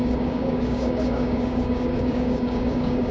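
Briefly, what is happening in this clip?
Steady mechanical hum with a constant low tone.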